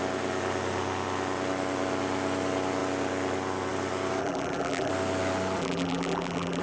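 Paramotor engine and propeller running steadily in flight, heard from the pilot's seat, with a rushing noise over it; the engine's tone shifts slightly about six seconds in.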